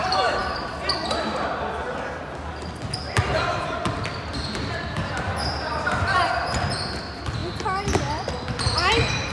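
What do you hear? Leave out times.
Basketball bouncing on a hardwood gym floor during play.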